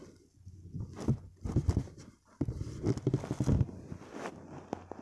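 Irregular soft knocks and rustling that stop shortly before the end: handling noise on a phone's microphone.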